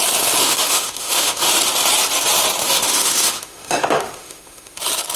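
Plastic roasting bag crinkling and rustling as it is snipped open with scissors and handled. There is a short sharp clack about three and a half seconds in, then a brief pause, and the crinkling picks up again near the end.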